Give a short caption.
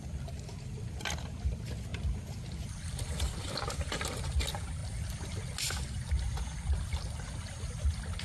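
Shallow stream running over stones, a steady low wash.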